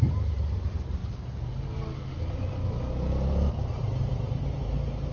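A motor vehicle's engine running with a low rumble, growing louder toward the middle and then easing off, like a car going by.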